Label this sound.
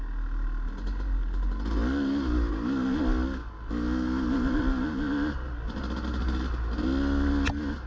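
dirt bike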